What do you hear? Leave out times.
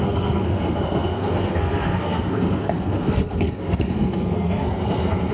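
G-gauge model train rolling along garden track, heard from a camera riding on the train: a steady rumble of metal wheels on rails with motor hum.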